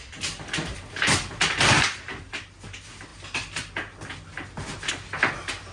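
Wooden floorboards being prised and pulled up by hand: a quick run of cracks and knocks from the boards, loudest about one to one and a half seconds in.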